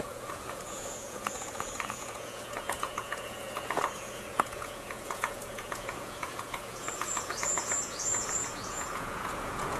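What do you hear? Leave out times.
Japanese pygmy woodpecker pecking at tree bark: irregular light taps throughout.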